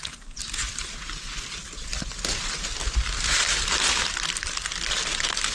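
Dry leaf litter and undergrowth rustling and crackling as someone moves through the forest floor and parts plants by hand. It grows louder about halfway through.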